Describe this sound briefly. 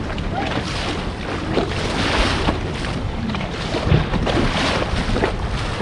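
Wind buffeting the microphone over water splashing around a powerboat on open water, the noise swelling and easing in gusts.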